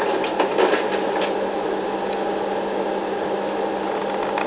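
Steady room hum and hiss in a lecture hall, with a few faint clicks in the first second and a half and another near the end.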